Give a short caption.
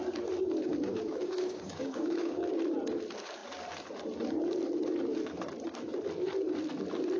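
Several domestic fancy pigeons cooing continuously, their calls overlapping, with light clicks of beaks pecking at grain on a feed tray.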